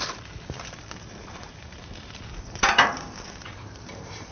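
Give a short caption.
Bacon weave sizzling on a hot flat-top griddle while parchment paper is peeled off it with a papery crinkle.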